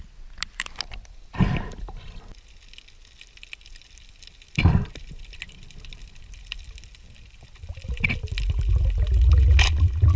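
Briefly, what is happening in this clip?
Water sloshing and bubbling around an underwater camera, in two stretches of low rumbling water movement with a quieter spell between them and a few sharp knocks.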